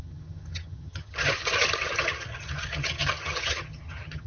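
Crunching of Doritos tortilla chips being eaten, with the foil chip bag crinkling, in a few short bursts.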